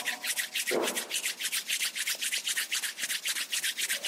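Hands rubbing palm against palm briskly, a quick even swishing of about seven strokes a second, warming the palms.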